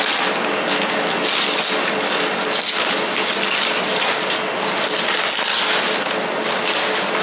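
Aluminium foil crinkling and tearing as hands peel open the foil wrapping around a barbecued whole fish, in several loud rustles.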